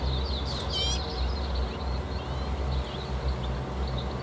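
Concrete mixer truck's diesel engine running with a steady low hum, while small birds chirp faintly over it, including a quick run of chirps about a second in.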